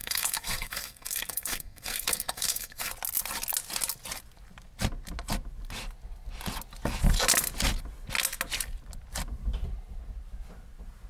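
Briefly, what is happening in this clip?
Thick, glossy slime being worked by hand, giving off quick crackling clicks. The clicks are sparse and soft for a long stretch.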